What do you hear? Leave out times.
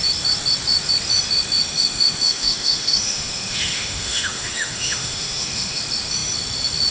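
Insects calling.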